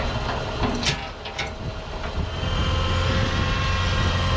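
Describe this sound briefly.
Ford 8N tractor's four-cylinder engine idling steadily.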